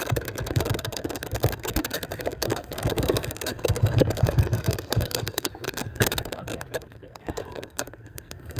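Golf cart driving over uneven ground, its body and dash rattling with a dense run of clicks and knocks over a low rumble.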